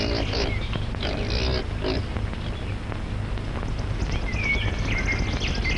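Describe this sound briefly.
Scattered short animal calls and chirps over the steady hiss and hum of an old film soundtrack.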